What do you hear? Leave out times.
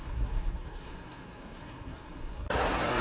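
John Deere tractor's diesel engine running, heard across several abrupt cuts.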